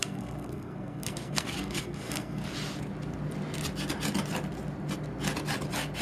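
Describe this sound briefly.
A knife blade slitting packing tape along the top of a cardboard box, in many short scraping strokes with a few sharp clicks, over a steady low hum.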